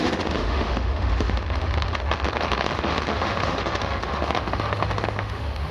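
Fireworks crackling: a dense run of many small pops in quick succession from crackle-effect bursts, thinning out near the end, over a steady low rumble.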